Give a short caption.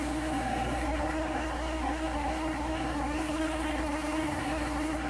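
Simulated CNC lathe machining sound from a lathe simulator program, with the spindle turning while the tool cuts: a steady mechanical hum with a clear pitch.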